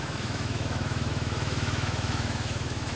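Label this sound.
engine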